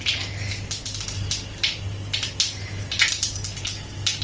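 Mustard seeds popping and crackling in hot coconut oil in a frying pan: irregular sharp pops over a faint sizzle.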